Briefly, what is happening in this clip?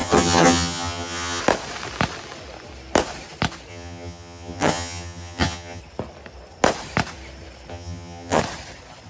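Aerial fireworks bursting overhead: an irregular run of dozens of sharp bangs and pops, sometimes two or three in quick succession.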